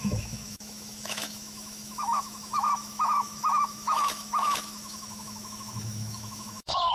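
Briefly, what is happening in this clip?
Cuban trogon (tocororo) calling.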